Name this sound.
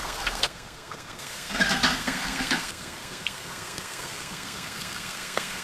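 deep frying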